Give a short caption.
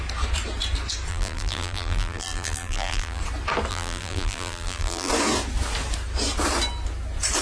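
Chopsticks clicking against ceramic and metal bowls.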